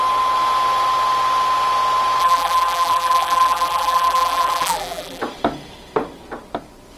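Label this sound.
pump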